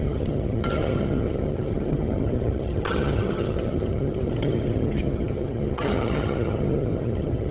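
Badminton rackets striking a shuttlecock in a rally: about five sharp hits one and a half to two seconds apart, each with a short ringing ping from the strings, over the low hum of the hall.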